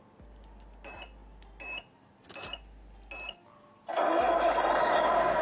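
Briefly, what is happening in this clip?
The Tamiya Grand Hauler RC truck's multi-function sound unit is switched on with a click and gives four short beeps.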